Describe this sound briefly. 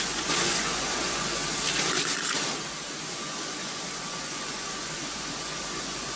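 Open podium microphones picking up steady hiss with a faint steady tone, broken by scattered short clicks and knocks.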